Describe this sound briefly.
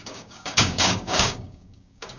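Irregular knocks, thunks and rustling of objects being handled, moved and set down around an open furnace cabinet, with a few louder knocks scattered through.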